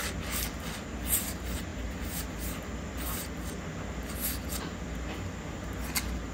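Soft rubbing and light flicks of Lorcana trading cards being slid one at a time from the front to the back of a hand-held stack, faint and irregular, over a low steady hum.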